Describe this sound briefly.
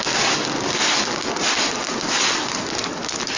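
Small bonfire of dry leaves and twigs crackling, with many sharp snaps over a steady hiss.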